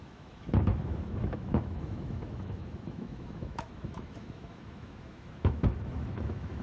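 Aerial firework shells bursting: loud booms about a second and one and a half seconds in and another close pair near the end, each followed by a low rolling rumble, with a few sharp cracks in between.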